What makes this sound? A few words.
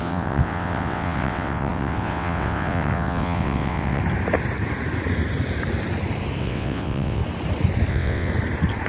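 wind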